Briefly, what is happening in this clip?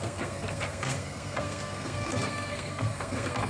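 Komatsu hydraulic excavator's diesel engine running steadily with a higher whine over it, while the bucket pushes over trees and brush, giving irregular cracks and knocks.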